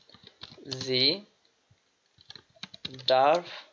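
Computer keyboard keys clicking in short runs as words are typed, with a voice speaking briefly twice, about a second in and near the end.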